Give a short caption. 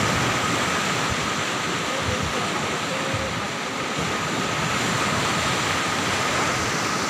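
Fast-flowing floodwater rushing through a swollen river, a steady, even noise of turbulent water.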